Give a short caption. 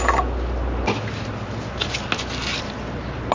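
Small handling sounds of an engine's plastic oil filler cap being unscrewed and lifted off by a gloved hand: light clicks and rustles.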